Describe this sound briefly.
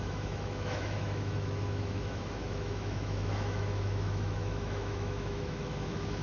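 Loud, steady drone of running machinery inside a coal-fired power station unit.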